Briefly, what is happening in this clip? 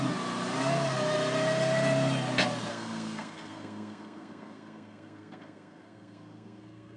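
Pickup truck with a front snowplow blade driving past while plowing snow.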